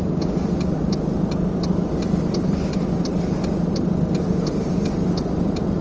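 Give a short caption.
Car engine idling steadily while the car stands still.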